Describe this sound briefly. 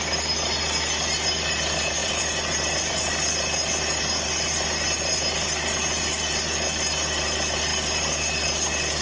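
Truck-mounted borehole drilling rig running steadily while drilling, its engine giving a low, even drone, with water and cuttings blown out of the borehole around the drill pipe.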